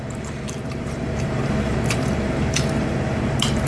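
Close-miked chewing and mouth sounds of a person eating a forkful of soft cooked mixed vegetables, with a few small clicks.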